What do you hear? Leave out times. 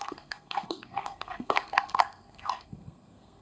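Metal spoon stirring thick flour batter in a glass bowl.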